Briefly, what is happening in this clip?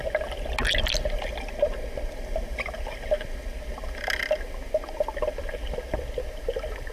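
Muffled underwater sound: a steady low rumble of moving water with a faint hum and scattered clicks.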